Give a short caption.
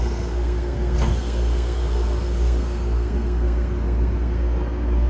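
Inside a Keikyu 1000 series train car with a Toyo IGBT-VVVF drive, the train runs with a steady low rumble of wheels on rail and a constant hum.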